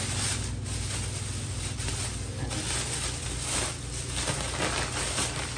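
Plastic grocery packaging rustling and crinkling unevenly as items are handled, over a steady low hum.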